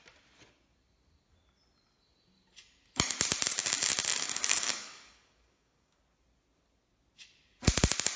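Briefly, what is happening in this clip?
Electric arc welder crackling through three short tack welds on a steel ammo box, fixing its handles so they stop rattling.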